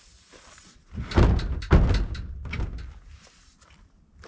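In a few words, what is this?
crawler engine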